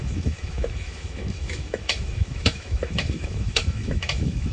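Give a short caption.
Riding a bicycle: a steady low rumble of wind and rolling on the microphone, with a dozen or so sharp clicks at uneven intervals.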